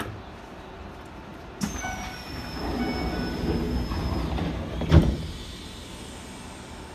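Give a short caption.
Commuter train's doors closing at a station stop.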